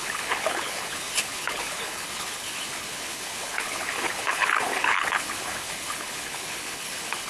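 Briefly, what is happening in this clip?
Sharp, scattered clicks of fishing gear and small water splashes on a small craft drifting on a river.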